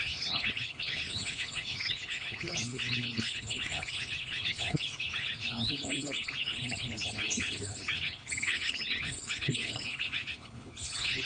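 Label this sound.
bird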